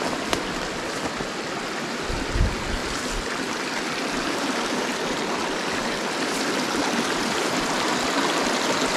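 Small rocky mountain creek running over stones, a steady rush of flowing water that grows a little louder toward the end. A soft low thump about two and a half seconds in.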